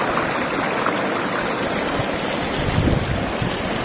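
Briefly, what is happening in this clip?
Shallow rocky stream rushing and splashing over stones in a steady rush of water.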